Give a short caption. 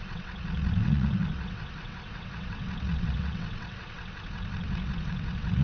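Jeep engine running low and uneven.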